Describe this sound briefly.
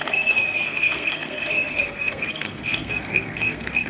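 Crowd applauding: many hands clapping.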